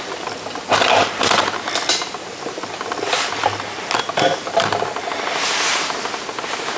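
A few sharp clicks and knocks from things being handled on the workbench, the loudest about a second and a half to one and a half seconds in and again about four and a half seconds in, over a low steady hiss.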